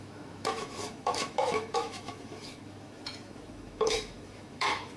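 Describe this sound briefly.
Metal spoon clinking and scraping against a tin of ghee and the rim of an aluminium cooking pot as spoonfuls of ghee are scooped out onto cooked rice. Sharp separate clinks.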